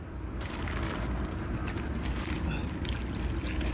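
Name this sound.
water splashing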